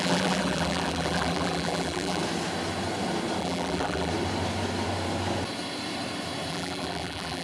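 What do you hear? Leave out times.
Gauge 1 model train running on the layout: a steady rolling hum of the locomotive's motor and the wagon wheels on the rails.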